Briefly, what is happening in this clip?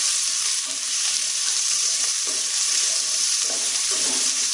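Sliced onions sizzling steadily in coconut oil in an aluminium pressure cooker pot, stirred now and then with a wooden spatula. They are being sautéed until soft.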